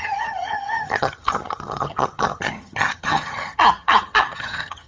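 A high, wobbling vocal noise held for about a second, then a run of short, loud bursts of laughter.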